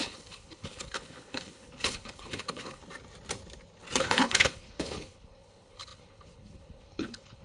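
Hands handling a toy car's cardboard box with its clear plastic window: a run of clicks, scrapes and rustles, loudest in a dense burst of rustling about three and a half to four and a half seconds in, then a few sparse clicks.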